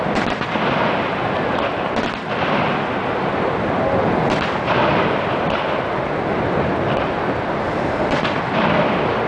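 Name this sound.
fireworks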